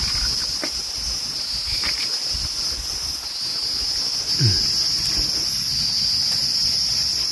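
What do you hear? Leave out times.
Steady high-pitched insect chorus.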